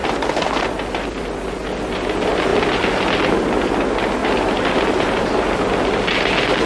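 Forest fire burning: a steady rushing rumble full of crackling and popping, the crackles thinning out about a second in and picking up again near the end.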